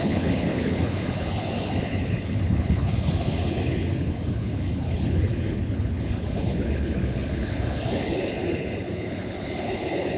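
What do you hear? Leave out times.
Air horn of Norfolk Southern GE C40-9W locomotive 9478 leading a freight train.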